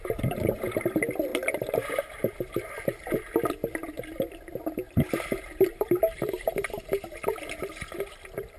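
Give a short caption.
Muffled underwater water noise picked up by a camera submerged in a swimming pool.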